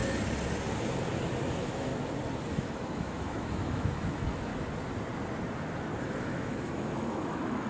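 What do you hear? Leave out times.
City traffic noise, with a vehicle passing.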